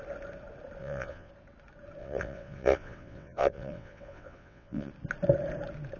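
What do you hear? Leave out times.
Underwater sound through an action camera's waterproof housing: muffled swishing and surging of water with scattered clicks and knocks over a steady hum.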